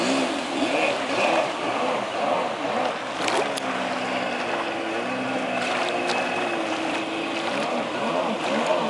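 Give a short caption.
Kawasaki X2 two-stroke personal watercraft engine running out on the water, its pitch rising and falling as the rider throttles through turns.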